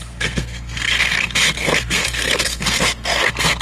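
A thin printed book page being handled and worked at the desk: a run of dry papery rasps and rustles, starting about a second in.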